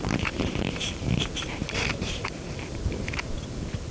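Handling noise from a small handheld camera being moved about and covered: irregular rustles and sharp clicks against the microphone over a steady hiss, thinning out after about three and a half seconds.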